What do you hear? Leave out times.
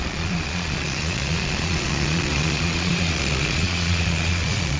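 Steady low rumble of distant motor traffic.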